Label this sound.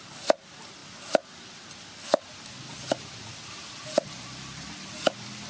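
knife chopping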